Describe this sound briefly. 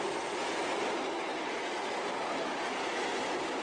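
Freight train of intermodal tank containers on flat wagons rolling past close by: the steady rolling noise of steel wheels on the rails, with faint clicks here and there as the wagons pass over the track.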